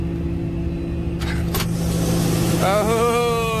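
Combine harvester running steadily, heard from inside the cab, as it unloads grain through its unloading auger. A couple of sharp clicks about one and a half seconds in, and a long drawn-out voice call near the end.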